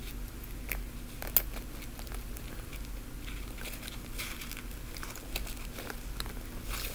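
Scattered small clicks and light rustling from handling a fabric bag while pushing a pin-back button through it and closing its clasp, with one sharper click a little before one and a half seconds in.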